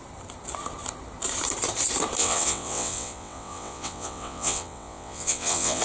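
Small folded paper instruction leaflet being handled and turned over: scattered crinkles and rustles that come in short clusters.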